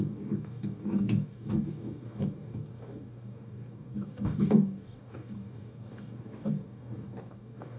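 Muffled knocks and bumps of people moving at a wooden lectern and its microphone, with one louder thump about four and a half seconds in.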